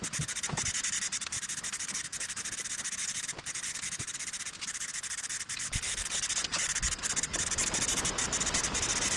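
Aerosol spray can of Eastwood Rust Encapsulator Plus hissing steadily as it is sprayed onto bare steel, with brief breaks in the spray.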